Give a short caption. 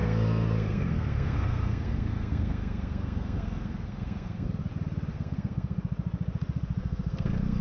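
Vespa GTS 300 scooter's single-cylinder four-stroke engine heard from the rider's seat while riding. Its note rises and falls with the throttle several times as the scooter speeds up and slows.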